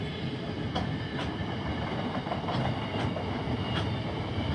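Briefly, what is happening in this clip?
Container freight train's wagons rolling past close by: a steady rumble and clatter of wheels over the rails, with a faint high squeal from the wheels and sharper clicks as the bogies cross rail joints.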